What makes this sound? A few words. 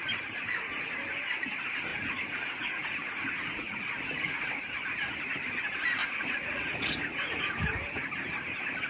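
chicks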